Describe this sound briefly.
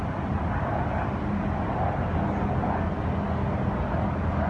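An engine running steadily, a continuous low hum.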